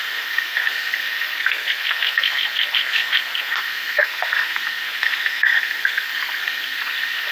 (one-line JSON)
{"title": "Voverynė, Lithuania, lake underwater", "date": "2020-06-22 17:50:00", "description": "underwater sounds in the lake", "latitude": "55.54", "longitude": "25.62", "altitude": "152", "timezone": "Europe/Vilnius"}